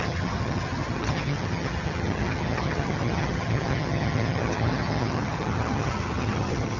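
Steady rushing of a mountain stream flowing through the rocky valley below, with a couple of faint footfalls on the dirt trail.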